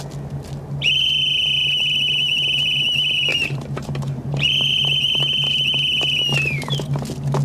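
Two long blasts on a hand-held signal whistle, the second falling in pitch as it ends, over a low steady hum. The blasts are a warning to clear the area before demolition charges are set off.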